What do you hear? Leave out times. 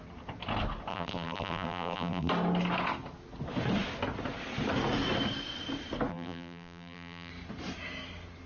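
A glass entrance door and the metal gate bolt lock fitted at its base being worked by hand: a run of sharp metal clicks, knocks and rattles as the bolt is slid and the door is opened and shut, with a couple of quieter pauses.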